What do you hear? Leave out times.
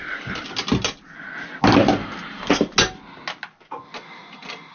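Cordless drill backing screws out of a garage door opener's sheet-metal chassis. It runs in several short bursts.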